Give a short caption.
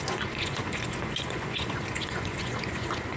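A cat chewing and licking up small pieces of salmon off a plate: faint, wet mouth sounds with many small scattered clicks.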